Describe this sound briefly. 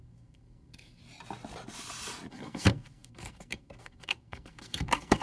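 Cardboard box and oil filter being handled and turned over: bursts of scraping and rubbing of cardboard with a few sharp knocks.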